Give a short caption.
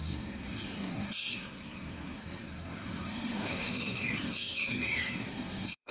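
Birds chirping and calling in short high bursts over a steady low hum.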